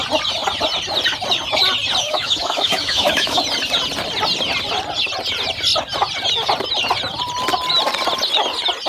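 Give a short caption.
A flock of chickens calling continuously: many young chicks peeping in dense, overlapping high chirps, with an occasional longer call from an older bird.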